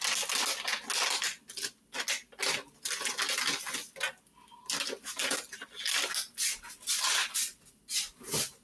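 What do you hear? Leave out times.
Plastic food packaging crinkling and rustling in irregular bursts, with small clicks and knocks.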